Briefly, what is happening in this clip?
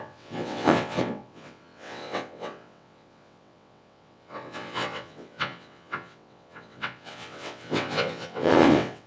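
Steel pulley sheave and red steel pulley head of a wrecker boom being handled and fitted together.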